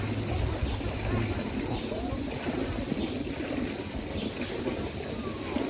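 Water of a hot-spring stream running and trickling steadily over small cascades, with faint voices in the background.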